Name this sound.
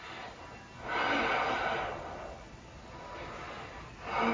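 breathing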